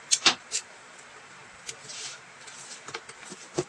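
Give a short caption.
Cardboard pieces being handled and slid into place on a board on a table: scattered light taps and clicks with brief rustles.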